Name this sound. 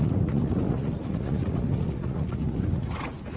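horse hooves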